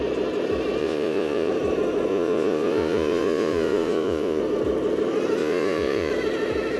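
A 1/14-scale remote-control Scania R620 truck driving, a steady engine-like drone with a higher whine that rises and falls in pitch twice.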